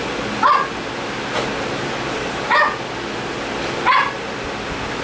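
Pekingese at play giving three short, high yapping barks a second or two apart, over a steady background hiss.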